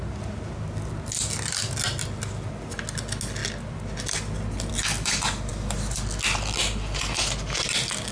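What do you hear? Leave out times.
Small hand tools and plastic parts of a smartphone clicking and scraping as they are handled during a screen repair.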